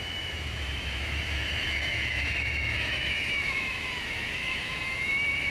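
Electric drive motors of a remote-control tracked snow vehicle (Veroma Snow Tiger weasel model) whining as it drives over snow, the pitch sliding up and down as it steers. Loudest about three seconds in, as it passes close.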